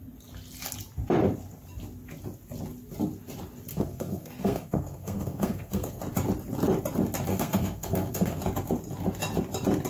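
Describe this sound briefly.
Cutlery clicking and scraping against a mixing bowl as flour and water are stirred together into pizza dough.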